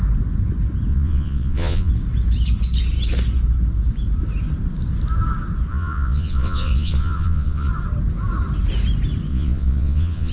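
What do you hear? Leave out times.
Birds calling outdoors.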